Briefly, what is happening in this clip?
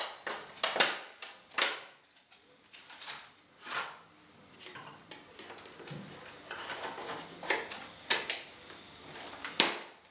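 Undercarriage covers being slid over a model plane's metal landing-gear legs and clicked into place: irregular clicks, taps and knocks, a few sharp ones standing out, with handling rustle between.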